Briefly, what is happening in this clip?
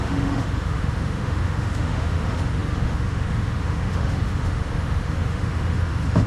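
A steady low hum, with a few short metallic clicks and taps from hands working parts inside the hollow steel shell of a truck door.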